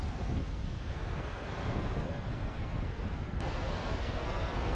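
Wind buffeting the microphone over a steady rushing noise, heavy in the low rumble. A brighter hiss comes in suddenly about three and a half seconds in.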